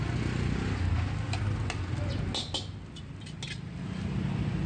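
A steady low engine hum, with sharp metallic clinks of cooking utensils against pans about halfway through, as the hum briefly drops.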